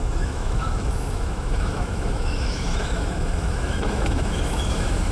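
A roll-up industrial door opening over a steady low rumble, with a sharp click about four seconds in and another near the end.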